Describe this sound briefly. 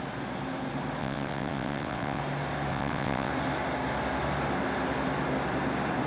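Taiwan Railway DR1000-series diesel railcar's engine running at the platform: a steady, loud drone with a low hum.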